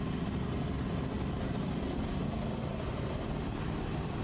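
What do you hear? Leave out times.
Steady roadside din of motorbike and other street traffic engines, mixed with the hiss of battered tofu fritters deep-frying in a wok of bubbling oil over a gas burner.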